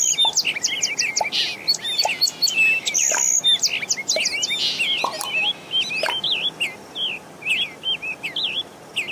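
Several small birds chirping and whistling, many short calls overlapping in quick succession, thinning out in the last few seconds.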